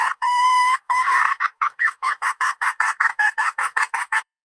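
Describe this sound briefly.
Female red junglefowl calling.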